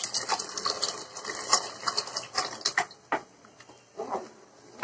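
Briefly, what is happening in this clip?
A spoon stirring pudding mixture in a ceramic plate, with scattered clinks and knocks of the spoon against the dish.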